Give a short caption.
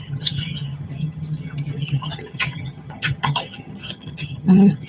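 Crisp raw fruit slices being bitten and chewed close to the microphone: irregular crunching clicks throughout.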